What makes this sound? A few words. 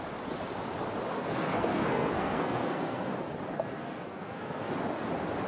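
ocean waves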